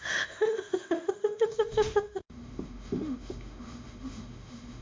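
A small pet gives a quick run of short, high, pitched calls, about five a second for nearly two seconds, and then they cut off. After that comes a faint steady low sound: a kitten purring while its head is scratched.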